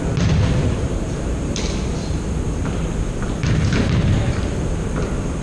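A ball bouncing on a hardwood gym floor: a thud about half a second in, a sharper tap near two seconds, and two more thuds close together about four seconds in, over a low steady background.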